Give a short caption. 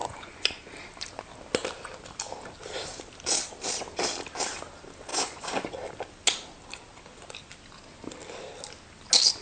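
Close-up eating sounds of two people chewing and biting chicken on the bone: irregular wet clicks and short crunchy bursts.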